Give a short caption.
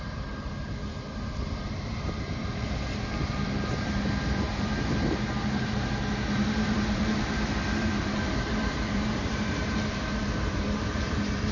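Aurizon intermodal freight train passing.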